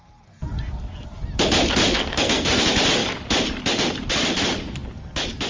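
A flock of snow geese honking, then a rapid volley of shotgun fire from several guns, roughly a dozen shots over about four seconds, some nearly on top of each other. It cuts off abruptly at the end.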